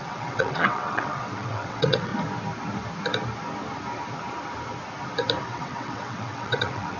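Computer mouse clicking faintly: a handful of short clicks over low room tone, several of them in quick pairs like double-clicks.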